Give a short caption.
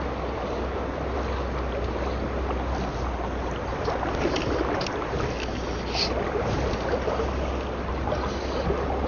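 Shallow river running over a riffle: a steady rush of flowing water.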